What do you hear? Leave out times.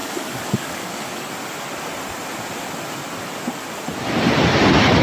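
Floodwater rushing in a steady noisy roar.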